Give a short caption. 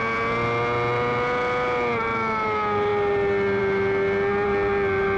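Sport motorcycle engine at high revs, recorded on board.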